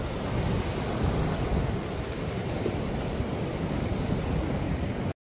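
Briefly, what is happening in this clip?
Surf breaking and washing up a sandy beach, a steady rushing.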